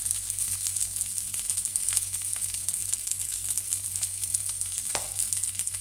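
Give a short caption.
Fried rice sizzling in a nonstick frying pan as a wooden spatula stirs and turns it, with scattered soft knocks and scrapes of the spatula against the pan.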